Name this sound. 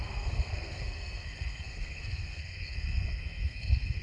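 canoe paddle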